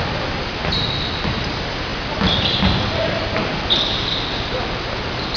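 Basketball shoes squeaking on the gym floor in several short, high chirps as players cut and stop, with a few dull thuds of the ball bouncing and of footfalls in between.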